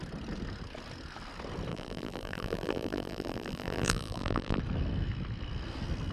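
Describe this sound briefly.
Mountain bike rolling over a rough, stony dirt track: tyre noise on gravel and the bike rattling, with wind on the microphone.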